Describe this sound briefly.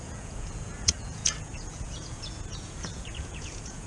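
Steady low outdoor background rumble.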